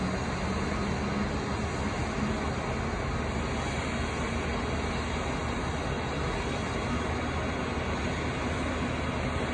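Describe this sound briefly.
Pushback of an Airbus A220-300 airliner by a tug: a steady roar of engine and apron noise.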